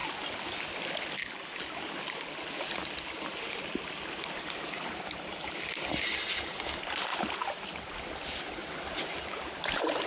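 Flowing river water, a steady rushing haze, broken by a few brief sharp ticks: one about one and a half seconds in, a couple more in the middle, and one near the end.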